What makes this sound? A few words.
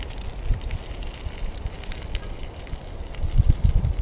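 wind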